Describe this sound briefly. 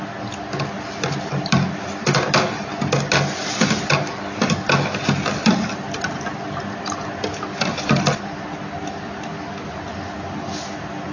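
A metal spoon stirring sugar into liquid in a plastic jug, clinking and knocking irregularly against the sides with some sloshing.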